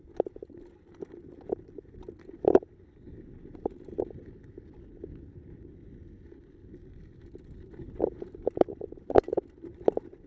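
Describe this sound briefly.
Mountain bike riding down a rocky dirt trail, heard from a camera on the bike: a continuous rumble from the tyres and frame over loose stones, with irregular sharp knocks and rattles as the wheels hit rocks.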